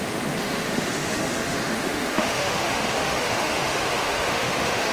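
Fast-flowing shallow river rushing over rocks, a steady, even noise. A small bird calls four short falling notes about a second in.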